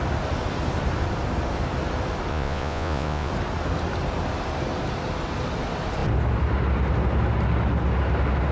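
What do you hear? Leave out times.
Steady outdoor din of engines and traffic around a demolition site.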